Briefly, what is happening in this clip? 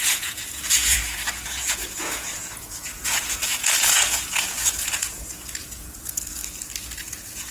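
Crisp, thin fried spring-roll pastry crackling and tearing as it is broken open by hand: faint, scattered crackles.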